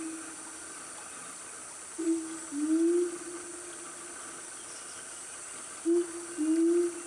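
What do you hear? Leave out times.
Siamangs hooting over a steady insect drone.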